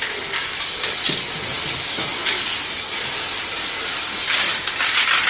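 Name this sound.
spray can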